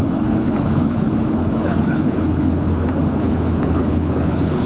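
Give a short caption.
Airport bus heard from inside its cabin while driving: a steady drone of engine and tyre noise, with an engine hum whose pitch shifts a few times.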